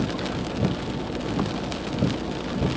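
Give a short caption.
Heavy rain pelting a car's windshield and roof, heard from inside the car.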